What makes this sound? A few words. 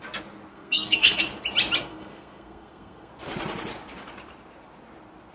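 bird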